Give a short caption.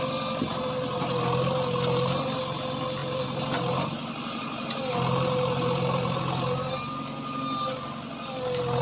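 JCB 3DX backhoe loader's diesel engine running steadily as the backhoe arm digs through brush, with a steady whine over the engine note. A few sharp knocks stand out.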